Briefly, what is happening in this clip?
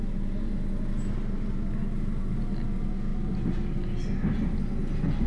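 Interior running noise of a Stadler FLIRT electric multiple-unit train moving along the track: a steady low rumble.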